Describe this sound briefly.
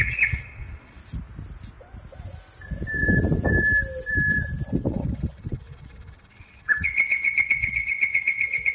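Several birds singing in woodland, with short chirps and fast trilled phrases coming one after another.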